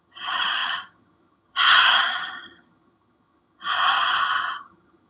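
A woman breathing deliberately and audibly close to the microphone: four slow breaths, each about a second long, with short pauses between them, as in two in-and-out breath cycles.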